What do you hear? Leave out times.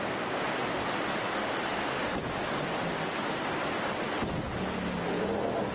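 Whitewater rapids rushing loudly and steadily.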